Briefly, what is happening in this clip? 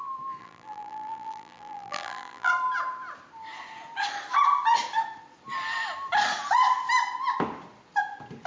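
A person whistling a short, wavering tune.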